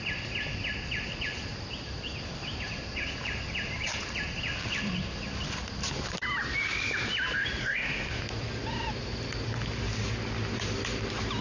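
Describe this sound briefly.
Tropical forest ambience: a steady high insect drone under a bird calling in runs of rapid repeated notes, with scattered light clicks and rustles.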